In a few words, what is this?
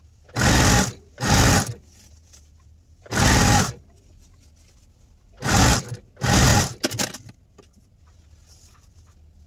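sewing machine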